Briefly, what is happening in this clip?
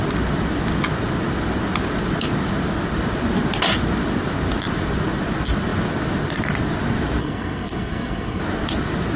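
Plastic case of an Apple 85 W MagSafe power adapter handled in the hands.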